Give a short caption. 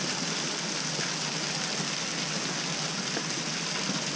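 Thin waterfalls splashing down a mossy rock face: a steady, even hiss of falling water.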